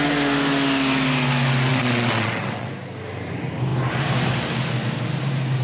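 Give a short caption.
An ambulance van drives up and passes.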